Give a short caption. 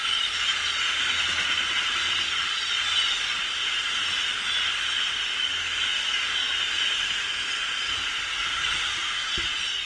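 Container freight train rolling past.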